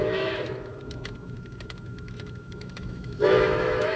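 Hand-cranked tin toy train: rapid clicking from the crank mechanism as the train runs round its track, with a chord-like toy whistle sounding for about a second near the start and again, louder, about three and a half seconds in.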